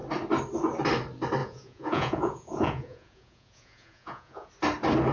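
Knocks and clatter of a rotisserie spit being worked into its mountings in an air fryer oven. The loudest knock comes about half a second in, then a few more, a short quiet spell, and a cluster of knocks near the end.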